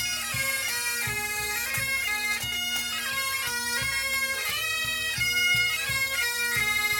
Mons, Belgium - K8strax race - Pipe players
The k8strax race manager made a big surprise, he invited some pipe players. The band is Celtic Passion Pipe Band. What a strange thing to see these traditional players, between thousand of young scouts !
21 October 2017, 17:40